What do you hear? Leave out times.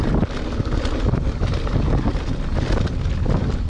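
Wind buffeting the microphone on a mountain bike descending a rocky dirt singletrack, with the tyres crunching over loose stones and the bike knocking and rattling over bumps.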